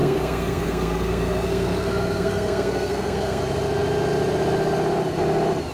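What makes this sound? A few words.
truck engine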